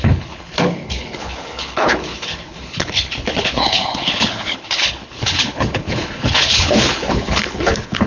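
Handling noise close to the microphone: irregular clicks, knocks and rustles as a DVD disc and plastic DVD cases are picked up and moved about.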